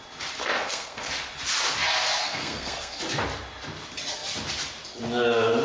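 Laminate floor planks being handled and slid over foam underlay, with a sharp knock about half a second in followed by scraping and rustling. A man's voice starts near the end.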